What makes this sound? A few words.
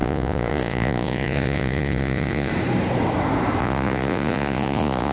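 vehicle engine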